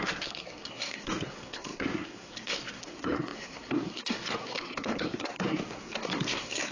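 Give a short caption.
Basketball dribbled on a concrete driveway: a long, uneven run of sharp bounces.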